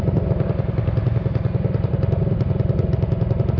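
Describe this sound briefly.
Mini bike engine running steadily while the bike is ridden, a dense rapid firing patter with little change in pitch.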